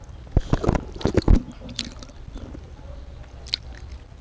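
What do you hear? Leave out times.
Close-up eating sounds: irregular biting and chewing clicks and wet mouth smacks.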